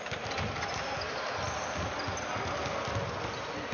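A basketball being bounced and dribbled on a court, with repeated low thuds over a steady din of voices and short high squeaks.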